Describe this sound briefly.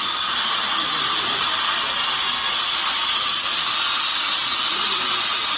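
Fiber baler's hydraulic power unit running steadily, a constant motor-and-pump whine with a high tone over a hiss, while the bale is held compressed for tying.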